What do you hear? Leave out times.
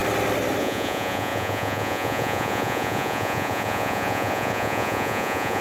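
Mercedes-Benz OM366 turbo-diesel straight-six running steadily on a dynamometer stand.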